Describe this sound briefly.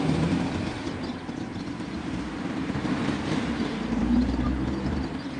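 Motor oil glugging and gurgling as it pours from an upturned one-quart plastic bottle into the oil filler of a BMW R1100RS air-cooled boxer engine.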